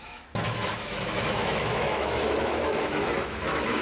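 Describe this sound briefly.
Pickup truck with a front snowplow blade clearing a driveway.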